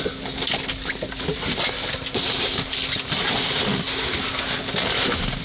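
Scattered light knocks, clicks and rustling of handling aboard a small boat, over a steady low hum.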